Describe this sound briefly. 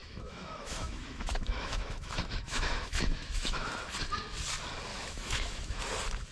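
Footsteps and rustling through tall grass, with irregular knocks and scrapes from a camera carried low in the grass.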